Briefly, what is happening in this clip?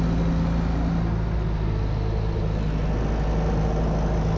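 UTB Universal U650 tractor's four-cylinder diesel engine running steadily under load while pulling a plough, heard from inside the cab.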